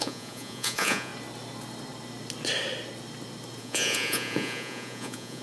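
Sharp clicks of the iPhone 5's front-assembly flex-cable connectors being pressed onto their sockets on the logic board: one click at the start and two close together about half a second in, followed by faint rustling and small ticks from handling the phone.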